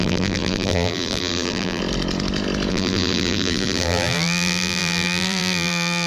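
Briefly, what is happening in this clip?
Stihl MS 250 two-stroke chainsaw cutting through a coconut palm trunk.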